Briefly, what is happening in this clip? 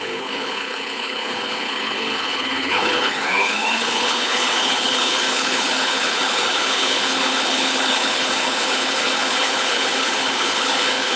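Electric mixer grinder with a stainless steel jar churning thick cream and curd into butter.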